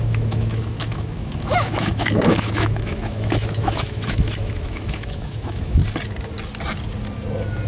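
Hands handling a Milwaukee fabric rolling tool bag and a cardboard tag pulled from it: scattered clicks, rustles and light metallic clinks from the bag's metal D-rings and hardware. A steady low hum runs underneath.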